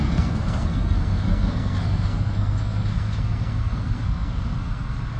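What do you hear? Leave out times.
Heavy diesel semi-trailer trucks hauling container trailers through a roundabout at low speed, a deep steady engine drone with car traffic passing.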